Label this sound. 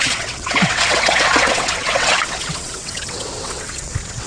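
water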